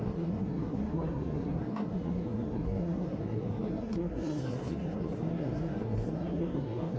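Steady loud rumble and hiss of a busy food-court dining area, with a couple of light clinks of a metal spoon against a plate about one and a half and three and a half seconds in.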